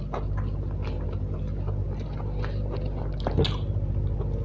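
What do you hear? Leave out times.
Close-up chewing and wet mouth sounds of a man eating soya chunk pulao by hand.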